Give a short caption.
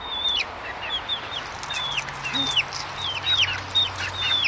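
Baby chicks peeping.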